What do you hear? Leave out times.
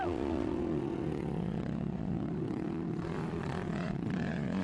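Dirt bike engines revving and labouring under load on a muddy hill climb, the pitch rising and falling continuously as the throttle is worked.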